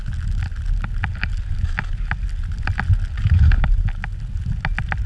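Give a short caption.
Skis hissing through deep powder snow, with wind rumbling on a pole-mounted action camera's microphone and scattered clicks and knocks from the camera and pole.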